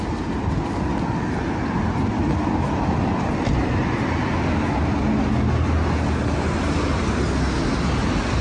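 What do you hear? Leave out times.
Road traffic: a car drives past close by.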